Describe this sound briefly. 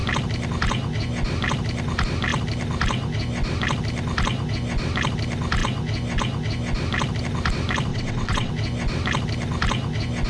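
A man chewing a mouthful of gabagool (capicola, a cured pork cold cut) close to the microphone, the chews repeating in an even rhythm over a steady low hum.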